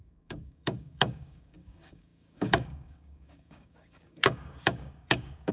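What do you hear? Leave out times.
Hammer driving nails into wooden wall framing: runs of sharp strikes.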